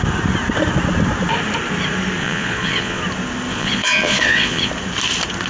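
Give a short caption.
Birds calling again and again with short, bending honking cries.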